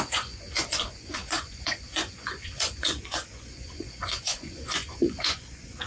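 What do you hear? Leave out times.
Chewing and biting into crispy fried chicken lollipops: irregular crunches and clicks at close range.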